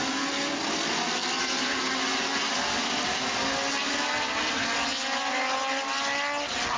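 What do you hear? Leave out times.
A pack of historic Formula 2 single-seater race cars accelerating, many engines running at once. Their pitches overlap, each rising and dropping back as the cars rev and change up through the gears.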